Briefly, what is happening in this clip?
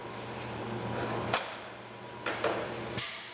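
Rotary blister former/sealer cycling: three long stretches of steady hiss over a low hum, broken by quieter gaps with sharp mechanical clicks and clunks as the machine moves between steps.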